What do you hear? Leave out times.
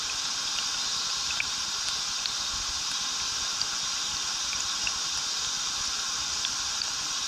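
Small waterfall and stream flowing: a steady rush of water with scattered small splashes and drips.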